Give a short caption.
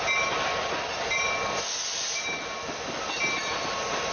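Freight trains passing close by, led by EMD six-axle diesel locomotives, with the rumble of the engines and cars.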